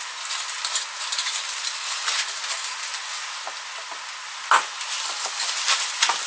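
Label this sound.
hand auger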